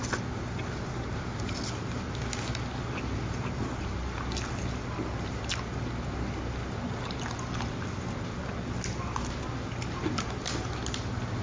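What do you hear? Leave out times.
A person chewing a mouthful of grilled chicken leg bento, with scattered short sharp clicks and crunches at irregular intervals over a steady low hum.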